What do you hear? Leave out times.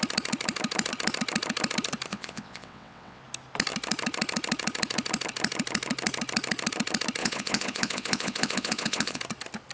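Rudy Kouhoupt-design model non-compression engine, spark-ignited and running on Coleman fuel, firing with a rapid, even clatter of sharp pops.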